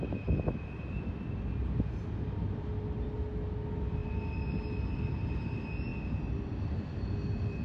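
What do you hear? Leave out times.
BNSF freight train cars rolling by with a steady rumble on the rails. Long high-pitched wheel squeals come and go, and a few sharp clanks are heard.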